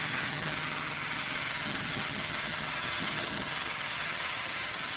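Small engines of an ATV and a riding lawn mower running steadily, under a steady hiss.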